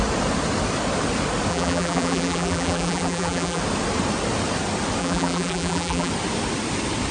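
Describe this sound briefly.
Waterfall and its stream rushing steadily, an even wash of falling water.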